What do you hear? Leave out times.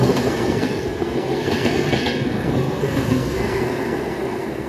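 A train running on the rails, with a loud rumble and repeated wheel clatter over the track.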